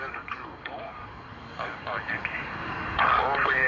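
Single-sideband voice reception from a Xiegu X6100 transceiver's small speaker: a busy shortwave band with hiss and faint, thin-sounding voices of distant stations, and a stronger station's voice coming in a little after three seconds.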